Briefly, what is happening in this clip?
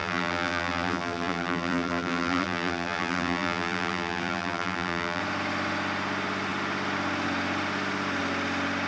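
Motor noise running steadily, its low hum shifting up and down in small steps, with a constant hiss over it.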